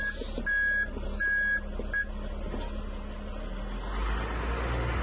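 Wheel loader with snow chains reversing: its reverse alarm beeps about four times, a little over once a second, over the steady running of its diesel engine. The beeping stops after about two seconds, and the engine grows louder near the end.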